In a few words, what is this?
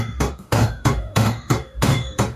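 hammer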